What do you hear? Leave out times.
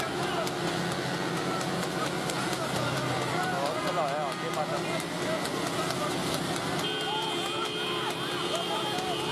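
Many motorcycle engines running together alongside a horse-drawn tonga race, with men shouting and calling over them.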